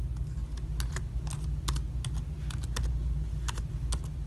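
Typing on a computer keyboard: quiet, irregular clicks of single keystrokes, a few a second, with short pauses between runs of keys.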